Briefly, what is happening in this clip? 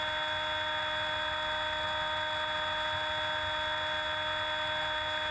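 HawkSky 4-channel RC plane's electric motor and propeller running at a steady throttle in flight, heard from a camera on board: an unchanging multi-tone whine over a low rush of wind.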